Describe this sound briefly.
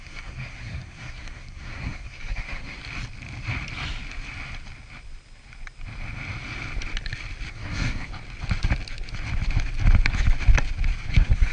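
Wind buffeting a chest-mounted GoPro's microphone as a mountain bike rides down a snowy trail, with the bike rattling and knocking over bumps.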